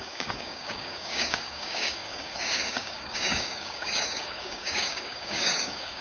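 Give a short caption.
Outdoor forest ambience with a steady high buzz, first with regular footsteps on a dirt path at a walking pace.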